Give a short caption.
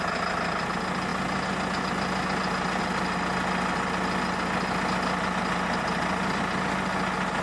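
Massey Ferguson 6S.165 tractor's six-cylinder diesel engine idling steadily.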